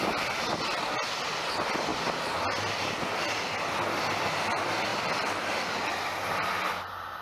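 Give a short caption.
Super Hokuto KiHa 261 diesel limited-express train passing through at speed: a loud, steady rush of wheels and engines with a few sharp clacks.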